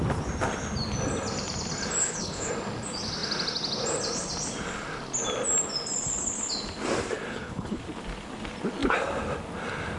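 A songbird sings a long run of rapid, high trilled phrases that stops about seven seconds in, over the low rumble of a mountain bike rolling along a dirt forest trail.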